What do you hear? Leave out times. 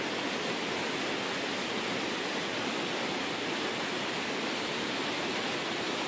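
Iguazu Falls' cascades pouring over the cliffs and crashing into the spray below: a loud, steady rush of falling water.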